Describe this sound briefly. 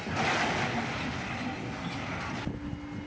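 Loud, rough noise as a large crawler crane topples over.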